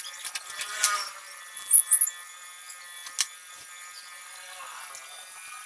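Plastic miniature circuit breakers being worked out of tight holes in a plywood panel: a series of sharp clicks and knocks, with a couple of short squeaks a little over a second in. A steady hum runs underneath.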